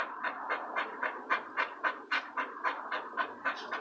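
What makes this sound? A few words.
dog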